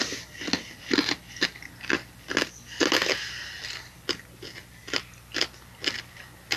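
Footsteps on rough, gritty asphalt, about two steps a second, each a short crunch.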